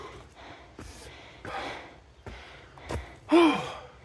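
A man breathing hard, out of breath from climbing a steep trail: a run of heavy exhaled puffs, then a voiced sigh that falls in pitch about three and a half seconds in.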